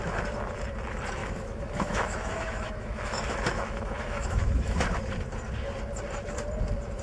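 Kick-starting of cold Harley-Davidson motorcycles (a 1948 Panhead and a Shovelhead): scattered clanks and knocks of the kick-start levers and bike hardware, over a low wind rumble and a steady hum.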